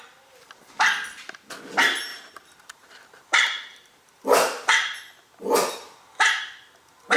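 A dog barking in short single barks, roughly one a second, about eight in all.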